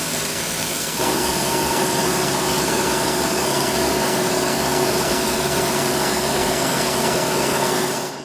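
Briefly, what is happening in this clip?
Compressed-air spray gun hissing steadily as it sprays acrylic varnish, over the steady hum of an air compressor motor.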